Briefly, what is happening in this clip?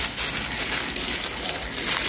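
Thin plastic disposable gloves crinkling in irregular rustles as hands toss and rub pieces of fried tofu in a minced lemongrass-and-chili marinade, with soft wet squishing of the food.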